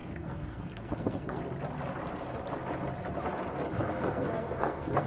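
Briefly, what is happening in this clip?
Thin stream of water pouring into a plastic basin, splashing and pattering on the plastic around an old paintbrush.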